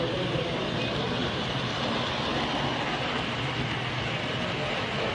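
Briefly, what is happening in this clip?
Three-rail O-gauge model train, a diesel locomotive pulling freight cars, running past close by.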